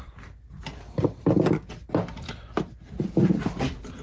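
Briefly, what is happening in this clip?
Handling noises from fitting a tang bolt into a wooden rifle stock: scattered clicks, scrapes and knocks of metal on wood.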